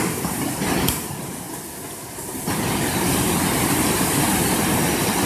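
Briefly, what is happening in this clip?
Fast-flowing river water rushing steadily over rocks, a loud continuous noise.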